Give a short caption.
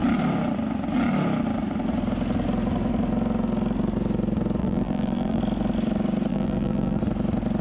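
A 250cc engine fitted to a riding lawn mower, running through its upright exhaust pipe.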